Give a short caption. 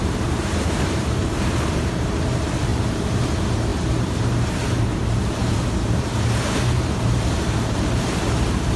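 Steady low hum of a small boat's engine under the rush and splash of water, with wind buffeting the microphone in repeated gusts.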